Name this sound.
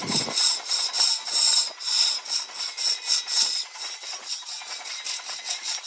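wood sanding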